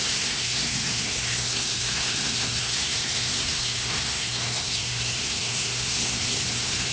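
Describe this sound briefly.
Water spraying in a steady hiss onto leafy plants and mulch, with a few soft knocks now and then.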